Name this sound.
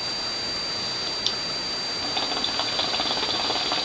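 hookah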